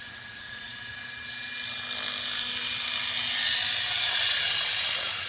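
KDS 700-size electric RC helicopter flying, a steady high whine from its motor and gears over the swish of the rotor blades. It grows louder toward the middle and eases off near the end.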